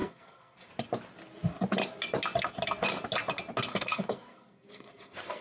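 A kitchen utensil clinking and scraping against a dish: a couple of single clicks, then a quick run of knocks lasting about three seconds.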